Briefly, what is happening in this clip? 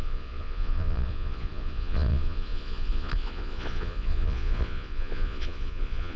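Wind rumbling on the microphone over sea water, with splashes from a stand-up paddleboard paddle stroking through the water.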